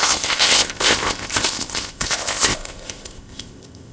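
Foil trading-card pack crinkling as it is opened: a dense crackle that dies away about three seconds in.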